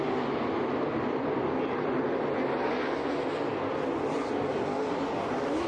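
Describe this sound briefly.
A field of dirt late model race cars at racing speed on a dirt oval, their V8 engines a loud, steady, overlapping din.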